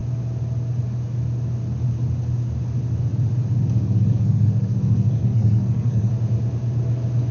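A steady low mechanical hum that grows louder for a couple of seconds about four seconds in, when a second, slightly higher hum joins it before fading back.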